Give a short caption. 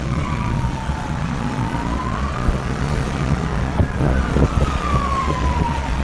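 Police siren wailing in a slow sweep that falls, rises and falls again, heard from inside a moving patrol car over its steady engine and road rumble.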